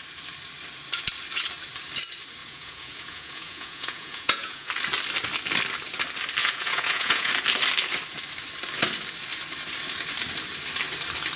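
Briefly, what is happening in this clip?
Scattered clicks, light metal knocks and plastic crinkling as a folding metal pocket stove is handled and a solid fuel tablet is unwrapped from its plastic wrapper, over a steady hiss.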